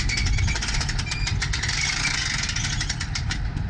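Manual RV awning's spring-loaded roller retracting, the fabric rolling back up with a fast, continuous run of rattling clicks.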